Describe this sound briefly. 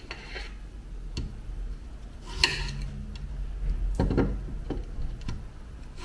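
Kitchen knife chopping peeled potatoes on a cutting board: irregular sharp knocks each time the blade goes through and hits the board.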